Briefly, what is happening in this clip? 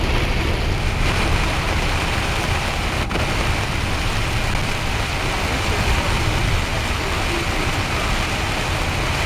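Heavy rain and wet-road tyre noise heard from inside a moving vehicle: a loud, steady wash of rain and spray over low road rumble.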